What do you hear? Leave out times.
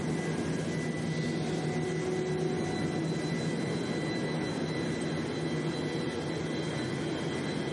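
Oil drill pipe induction heat treatment line running: a steady high-pitched whine over a constant, even machinery noise.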